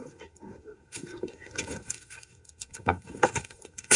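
Masking tape being pulled off and pressed onto a metal lamp: a brief squeaky tone at the start as the tape is stretched, then a run of short crackling rips and rubs as it is torn and smoothed down.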